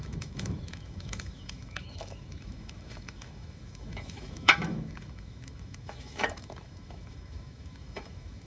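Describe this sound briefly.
Chickens clucking.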